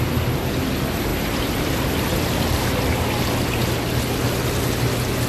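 Steady splashing and pattering of water sprayed from a perforated pipe into a tray of live shellfish in a seafood display tank, over a low steady hum.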